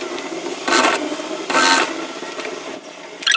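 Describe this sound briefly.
Fabric rustling and rubbing as hands shift and smooth herringbone cloth and its lining on a sewing machine bed, in irregular short swishes.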